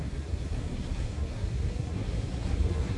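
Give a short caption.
Wind buffeting the microphone with a steady low rumble, over surf breaking and washing up a sandy beach.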